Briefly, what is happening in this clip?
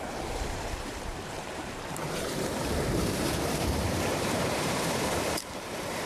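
Ocean surf washing and breaking over lava rocks, mixed with wind buffeting the microphone.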